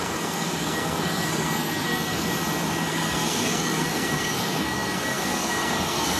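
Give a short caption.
Turbofan engines of a Boeing 737 running at taxi power: a steady jet rush with a thin high whine held throughout.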